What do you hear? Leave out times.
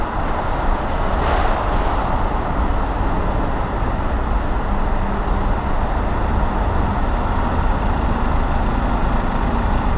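A car driving through city traffic, with steady road and engine noise.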